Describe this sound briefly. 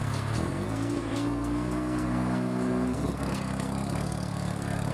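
Big-turbo Mazda RX-7 FD's rotary engine running low.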